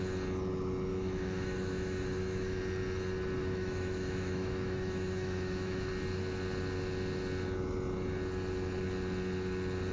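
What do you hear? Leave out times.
Single-cylinder engine of a Honda Vario scooter running hard at high speed, holding one steady pitch with no rise or fall, as the automatic transmission keeps the revs constant.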